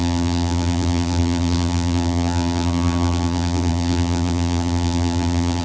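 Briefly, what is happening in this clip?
Fire truck's engine and pump running steadily to drive a water stream, a constant drone with a steady hum.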